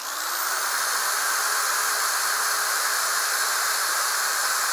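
Cordless drill spinning up and running at speed, boring the second screw hole in a plywood servo tray. Its motor whine rises at the very start and then holds steady over a loud, even whirring noise.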